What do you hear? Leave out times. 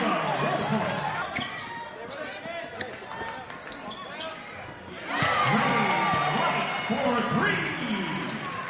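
Live basketball game sound in a large gym: a ball bouncing on the hardwood court amid the voices of players and spectators.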